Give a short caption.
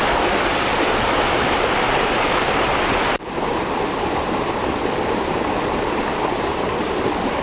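Waterfall water rushing close by, a loud, steady roar that drowns out voices.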